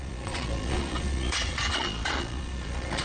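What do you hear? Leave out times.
A handful of sharp clicks and knocks from a phone being handled and moved, over a steady low hum.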